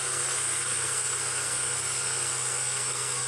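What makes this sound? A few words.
car engine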